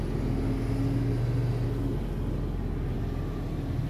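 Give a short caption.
Heavy goods truck's diesel engine and road noise heard from inside the cab while driving on the highway, the engine note shifting in pitch a few times.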